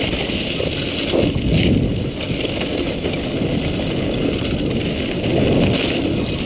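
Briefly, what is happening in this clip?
Mountain bike running fast down a dry dirt trail: a continuous rumble of tyre noise and wind on the microphone.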